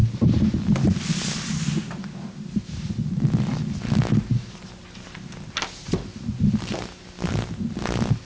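Irregular knocks, thumps and low rumbling bumps as a table and equipment are moved and set down near a microphone, with a brief hiss of something sliding about half a second in.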